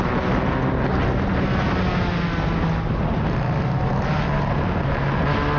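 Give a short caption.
Onboard sound of a 1600cc race car's engine under hard driving, the revs rising and falling through gear changes.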